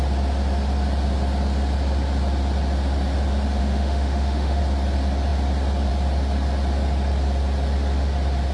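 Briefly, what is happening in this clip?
Aircraft engine running steadily, heard from inside the cabin: a loud, even low hum.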